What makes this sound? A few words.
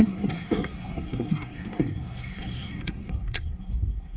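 boat knocks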